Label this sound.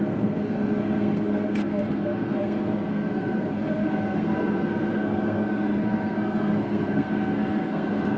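jet engine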